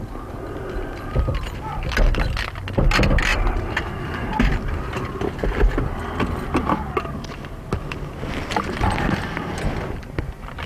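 Irregular knocks and clunks, a few sharp ones standing out, over a low background with faint voices.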